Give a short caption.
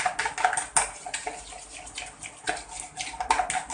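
Egg mixture being beaten by hand in a plastic bowl: a quick run of wet slapping, splashing strokes.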